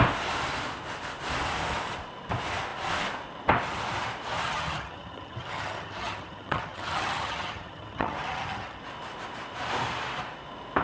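Foam paint roller rolling a base coat of paint across a board in repeated up-and-down strokes: a faint, soft rasping hiss that swells and fades with each stroke, with a sharp tick every few seconds.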